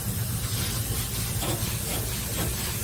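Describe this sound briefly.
Water jetting from a pistol-grip hose nozzle into an air-conditioner condenser coil, a steady spraying hiss as the coil cleaner and dirt are rinsed out.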